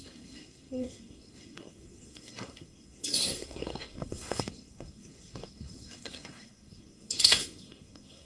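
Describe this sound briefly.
Pieces of grilled paneer and capsicum tikka tipped onto a metal plate, clattering against it in three short bursts.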